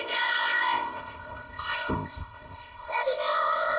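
A child's high voice making two long, held calls or sung notes, one near the start and one about three seconds in, with water sounds from the bath in the quieter stretch between them.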